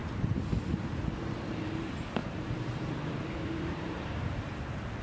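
Low, steady rumble of road traffic with a faint engine hum wavering through it, and a single sharp click about halfway through.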